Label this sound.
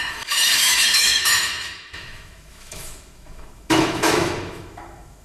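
workbench drawer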